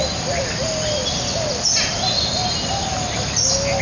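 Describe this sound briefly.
Birds calling and chirping outdoors: a steady run of short, low, repeating calls with higher chirps scattered over them, above a steady low background noise.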